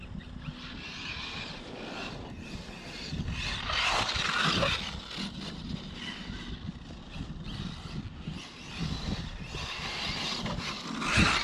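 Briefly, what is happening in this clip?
Electric Arrma Mojave RC desert truck driving across grass at a distance, its motor and tyres surging and fading with the throttle.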